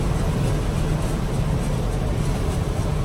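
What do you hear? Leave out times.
Gleaner F2 combine running while harvesting corn, heard from inside the cab as a steady, loud mechanical drone of engine and threshing machinery.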